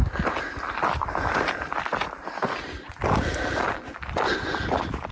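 A hiker's footsteps crunching on a rocky, gravelly mountain trail, a series of irregular steps.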